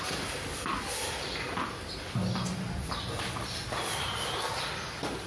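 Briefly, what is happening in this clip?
Backyard cricket on a tiled courtyard: a run-up of footsteps.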